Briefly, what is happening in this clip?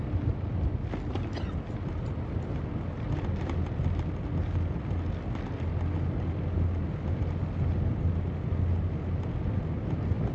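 Steady low rumble of wind and tyre noise while riding a bicycle.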